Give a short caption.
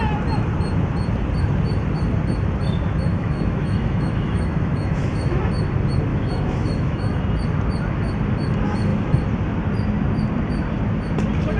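Steady open-air background noise at a cricket ground.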